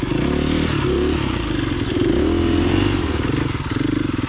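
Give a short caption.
Dirt bike engine running under load on a rough trail, the revs rising and falling repeatedly with the throttle.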